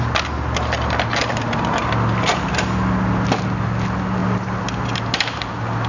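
Scattered light clicks and rattles of a metal license plate frame, rubber mud flap and screws being handled and fitted by hand, over a low steady hum.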